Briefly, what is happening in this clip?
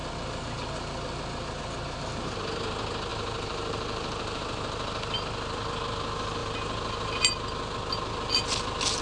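Telehandler's diesel engine running steadily.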